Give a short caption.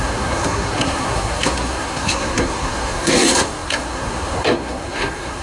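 Scattered metal clicks and clinks of a hand tool working a semi truck's air-brake gladhand and hose fitting.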